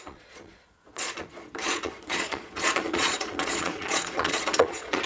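Hand socket ratchet wrench clicking rapidly as a lawnmower wheel bolt is backed out. The clicking starts about a second in and keeps on until near the end.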